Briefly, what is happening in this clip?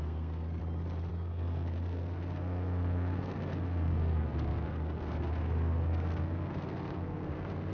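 Leopard 1 tank on the move over rough ground: its 10-cylinder multi-fuel diesel engine runs with a steady low drone, mixed with the clatter of tracks and running gear, as picked up by a camera on the turret roof.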